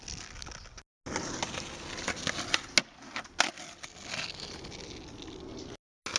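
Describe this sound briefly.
Skateboard on asphalt: wheels rolling, sharp clacks of tail pops and landings, and the board grinding and sliding along a wooden curb box. It comes in several short takes, each cut off by a brief moment of silence.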